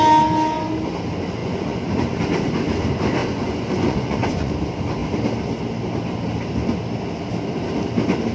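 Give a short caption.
Electric commuter train running, a steady rolling and rail noise heard from inside the car, with three short horn blasts.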